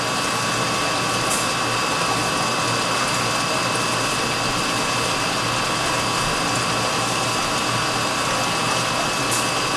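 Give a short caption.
Fish market background.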